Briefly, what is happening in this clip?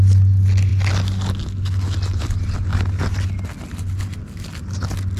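Rustling and crackling as plastic toy horse figurines are moved over moss and stone, with many small clicks over a steady low hum.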